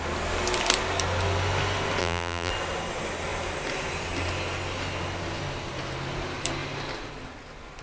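Crunchy brown-sugar fried dough twist being bitten and chewed close up: a dense, crackly crunching with a couple of sharp cracks, tapering off near the end.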